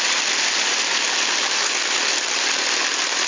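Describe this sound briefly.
Avro Lancaster's Rolls-Royce Merlin piston engines running as the bomber taxis past, a loud, unbroken drone whose tone shifts slightly as the aircraft draws near.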